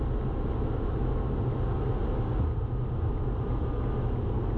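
Steady, loud rumble of engine and tyre noise heard inside a car cruising at highway speed, heavy in the low end.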